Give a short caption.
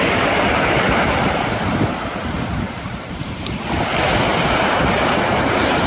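Sea surf washing onto the beach, with wind buffeting the microphone.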